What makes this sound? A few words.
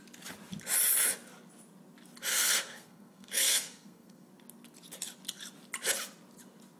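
mouth sucking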